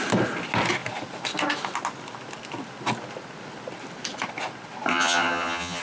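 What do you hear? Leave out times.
Scattered sharp clicks and light knocks of a Singer 201-2 potted motor's armature assembly being worked at while it sticks in its housing.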